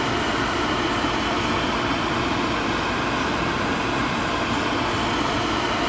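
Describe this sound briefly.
Steady rushing noise inside a parked car's cabin, from the climate-control fan blowing with the engine running.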